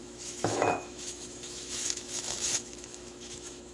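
A metal fork clinks once against a white ceramic bowl of food, with a short ring, about a second in, followed by a few faint taps, over a steady low hum.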